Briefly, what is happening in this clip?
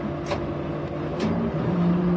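Narrow-gauge Đuro Đaković diesel railcar's engine running, heard from the cab.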